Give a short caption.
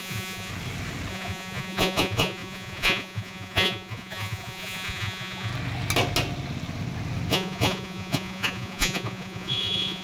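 Steel ladle clanging and scraping against a large iron wok as noodles are tossed and stirred: about a dozen sharp, irregular metal strikes over a steady low hum.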